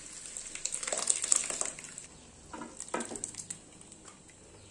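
Wooden spatula scraping against steel cookware as boiled, mashed vegetables are scooped out of a pressure-cooker vessel into a pan of frying tomato masala, over a faint sizzle. There are two bouts of scraping, about a second in and about three seconds in.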